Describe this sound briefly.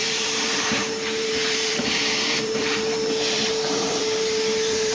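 Small vacuum cleaner switched on, its motor spinning up to a steady whine, cleaning up drilling debris around a freshly drilled hole, with scattered crackles as bits are sucked up.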